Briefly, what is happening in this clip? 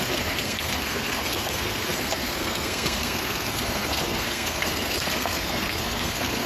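Steady, gentle rain, with many small individual drop impacts ticking over an even hiss.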